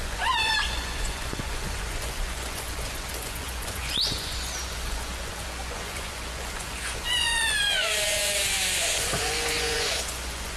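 Whale calls over a steady underwater hiss. A short falling cry comes about half a second in and a rising squeal near the middle. Near the end comes a cluster of falling cries with a loud rushing hiss, then lower moans.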